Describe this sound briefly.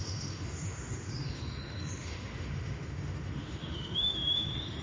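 Several woodland birds singing and calling, with high twittering phrases throughout.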